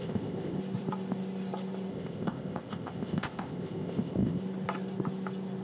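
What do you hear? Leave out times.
Wooden spatula stirring sliced onions in a frying pan, with scattered light clicks and scrapes against the pan over a steady low hum.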